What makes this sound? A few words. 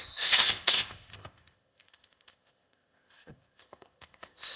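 impact wrench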